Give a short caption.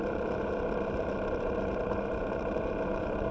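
Motorcycle engine running steadily at cruising speed, with road and wind noise, inside a road tunnel.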